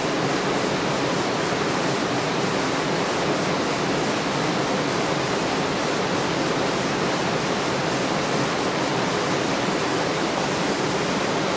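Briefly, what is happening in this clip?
Steady rush of a fast-flowing, clear mountain river.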